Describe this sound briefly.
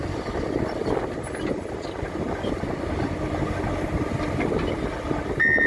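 Heavy earthmoving machines, a crawler bulldozer and a Cat M316 wheeled excavator, running with diesel engine noise and scattered knocks.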